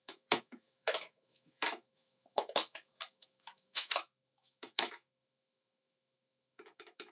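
Hard plastic clicks and taps of stamping tools being handled: an ink pad's plastic case and a clear acrylic stamp block set down and knocked together, about a dozen separate clicks with one sharp snap about four seconds in. Near the end, a quieter run of small taps as the stamp is pressed onto the ink pad.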